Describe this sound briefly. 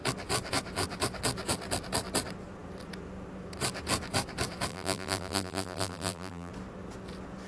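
Barbed felting needle stabbing wool into a foam felting pad.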